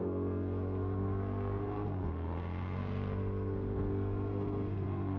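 Big motorcycle engine running steadily at riding speed, heard from on the bike. It cuts in suddenly just after the start and holds a steady note, with a small dip in pitch a little over one and a half seconds in and slight rises as the throttle shifts.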